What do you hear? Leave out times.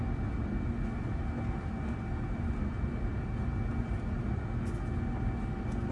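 Airliner cabin noise during the climb after takeoff: a steady rush of airflow and the drone of the Airbus A350's Rolls-Royce Trent XWB engines heard from inside the cabin.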